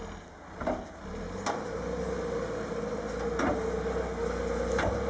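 Wheel loader's diesel engine working under load as the machine scrapes soil along a trench; the engine revs up about a second in and holds a steady loud note, with several sharp knocks from the machine along the way.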